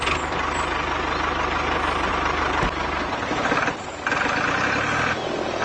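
Tractor engine running steadily, a low rhythmic rumble under a noisy hiss. It dips briefly about three and a half seconds in and picks up again with a higher whine.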